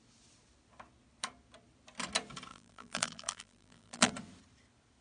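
Yamaha KX-1200U cassette deck's front-panel keys and tape mechanism clicking: a series of short sharp clicks, the loudest about four seconds in, as the hand reaches to the cassette door.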